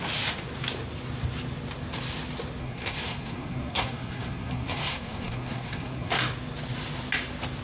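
Banana leaf sheets rustling and crackling as they are handled and sorted, with a few sharp crackles in the second half, over a low steady hum.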